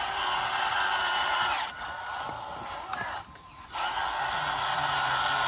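Miniature model Massey Ferguson 385 tractor's small drive motor and gears whirring as it pushes its blade through sand. The whir dies down about two seconds in, stops briefly, and starts again about four seconds in.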